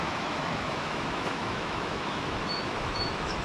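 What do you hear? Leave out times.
Steady rushing noise of a waterfall.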